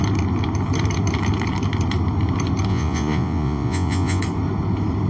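A spoon stirring ice cubes in a wine glass: light, irregular clinks and ticks, with a quick cluster of them a little past four seconds, over a steady background hum.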